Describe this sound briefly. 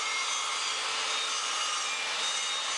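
Handheld electric circular saw cutting through a thick sheet of HDPE plastic: a loud, steady cutting noise.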